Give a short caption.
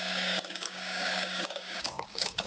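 Electric hand mixer whipping cream in a glass bowl.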